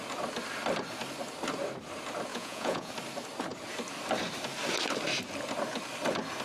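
Canon Pro-10 inkjet printer printing a sheet, running smooth and quiet: a steady whir from the print carriage and paper feed, with light clicks every second or so, the sharpest about four and a half seconds in.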